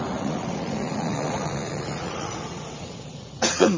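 Street traffic noise that fades out about three seconds in, then a man coughs once, briefly and loudly, near the end.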